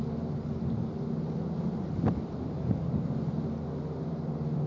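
Steady low drone of distant ships' engines across the water, with a sharp click a little over two seconds in and a lighter one just after.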